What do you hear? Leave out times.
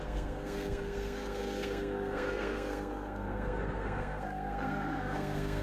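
An engine running steadily at one speed.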